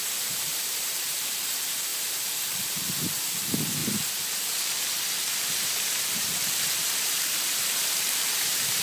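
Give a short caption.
Garden hose spray hissing steadily as the water falls on plants and ground, with a few brief faint low bumps.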